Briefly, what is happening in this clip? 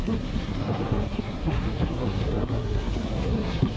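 Wind buffeting the microphone of a camera on a mountain bike ridden fast over a rough dirt and gravel trail, with steady tyre rumble and many small rattles and knocks from the bike over the rough ground.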